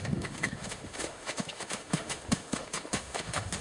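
Hoofbeats of a ridden horse on a sand-and-dirt arena, a regular series of dull thuds and clicks at about three a second.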